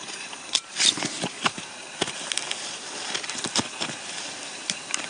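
Scattered sharp ticks and taps at irregular intervals, one much louder about half a second in: angry bees pinging off the truck's windshield and body, heard from inside the cab.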